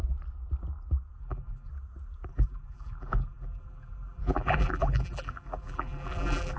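Lake water sloshing and lapping against a waterproof camera held at the surface, with a low rumbling buffet and scattered small knocks. There are louder splashes about halfway through and again near the end.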